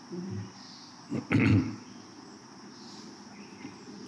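A person's single short cough about one and a half seconds in, over a faint, steady high chirring of insects.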